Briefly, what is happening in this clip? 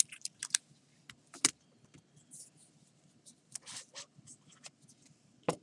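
Sports card packaging and cards being handled: an irregular string of sharp crinkles, clicks and scrapes.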